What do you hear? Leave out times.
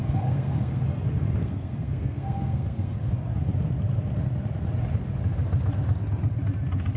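Big cruiser and touring motorcycles rumbling as they ride slowly past along a street, mixed with passing car traffic.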